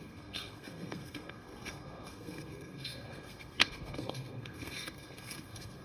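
Folded sheet of white paper rustling and crinkling as hands work its folds open, with faint scattered crackles and one sharp click about three and a half seconds in.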